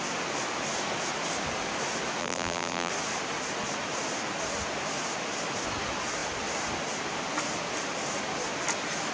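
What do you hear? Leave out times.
Steady rushing of flowing water, an even hiss with no breaks.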